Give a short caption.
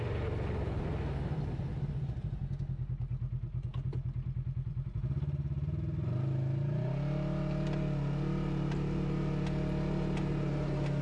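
2018 Polaris RZR XP 1000 High Lifter's drivetrain, heard from under the machine beside the front differential.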